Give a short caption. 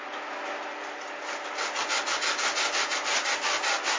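Thick upholstery foam being cut with a knife.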